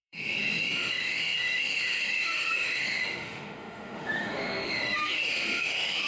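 Steel wheels of a subway work train, an R32 car hauling R127/R134 refuse flatcars, squealing on the rails as it rolls past, over a rumble of rolling wheels. The high squeal starts suddenly, eases for a moment about halfway through, then comes back.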